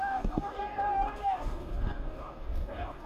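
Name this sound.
paintball marker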